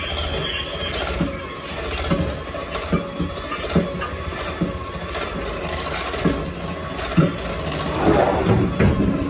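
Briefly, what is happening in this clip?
Electric hand mixer running as it beats a cream cheese filling in a glass bowl, with scattered knocks of the beaters against the bowl.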